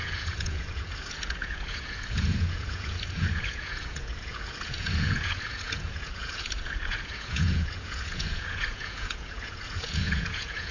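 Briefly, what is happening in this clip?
Racing kayak being paddled downriver: a steady wash of water along the hull and paddle blades.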